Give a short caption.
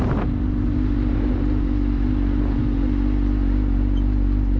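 Motorcycle engine at a steady cruise with wind rushing over the microphone.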